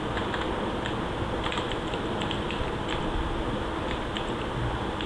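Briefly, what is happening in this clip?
Computer keyboard keys clicking as text is typed, in irregular runs of keystrokes over a steady background hiss.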